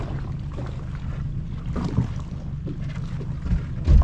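Outboard motor of a small aluminium boat idling steadily as the boat creeps toward a crab pot float, with a loud low thump about four seconds in.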